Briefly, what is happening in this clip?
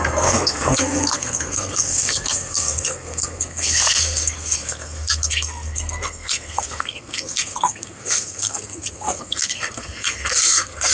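Close-up chewing and lip smacking of a person eating by hand, with many short wet mouth clicks.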